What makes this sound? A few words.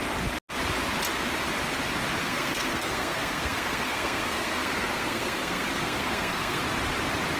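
ambient noise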